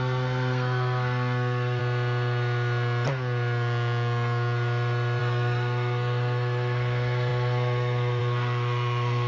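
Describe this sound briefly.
Electric motor and propeller of a remote-controlled FPV aircraft, heard through its onboard camera: a steady hum with many overtones.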